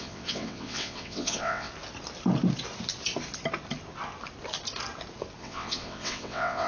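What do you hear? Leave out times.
Close-up crunching and chewing of crispy fried food such as chicharon bulaklak.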